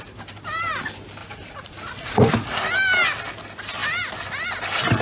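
A newborn kitten mewing: several short, high-pitched mews that rise and fall, one about half a second in and a run of them later on. A single thump comes about two seconds in.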